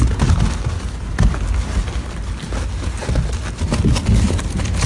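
Soft crinkling and scattered light clicks from young puppies shuffling about on plastic-backed puppy pads while one mouths a dead day-old chick.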